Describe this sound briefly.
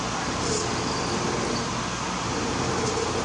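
Vertical milling machine running steadily, its cutter milling the helical groove of a metal traverse shaft under hand feed.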